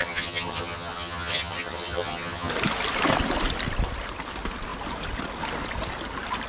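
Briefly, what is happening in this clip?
Steady splashing of running water, with a few light taps and scrapes from a knife as a sockeye salmon is filleted.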